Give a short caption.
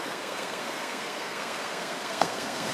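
Small sea waves breaking and washing up on a sandy beach.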